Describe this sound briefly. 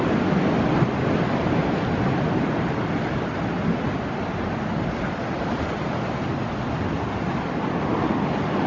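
Ocean surf breaking and churning against rocks.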